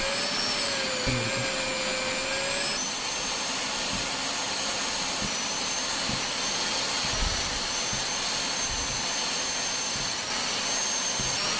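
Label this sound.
electric drill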